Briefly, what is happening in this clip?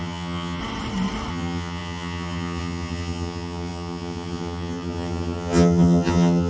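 Steady machine hum from a hydraulic straw baler at work.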